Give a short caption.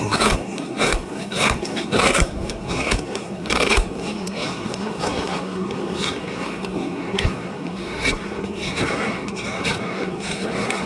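Hand carving gouge cutting chips from a hard wooden carving blank.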